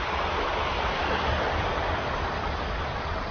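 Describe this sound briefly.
Small waves breaking and washing up on a sandy beach.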